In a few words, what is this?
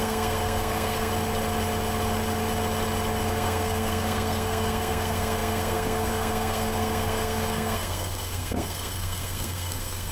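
mains hum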